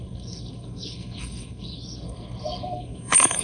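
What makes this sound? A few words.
aluminum ingots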